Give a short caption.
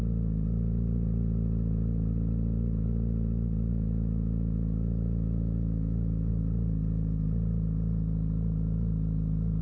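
A few faint clicks and taps.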